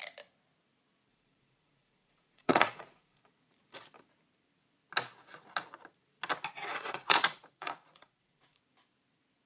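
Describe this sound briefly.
Clear adhesive tape being pulled off its roll in several short rasping rips.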